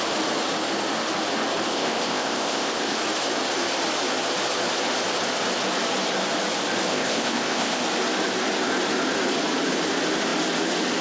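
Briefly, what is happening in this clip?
Lionel O-gauge model train rolling along three-rail track, a steady rushing rumble of metal wheels on metal rail.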